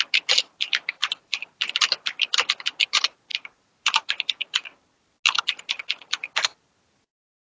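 Typing on a computer keyboard: quick key clicks in three runs, with short pauses about three seconds in and about a second later, stopping shortly before the end.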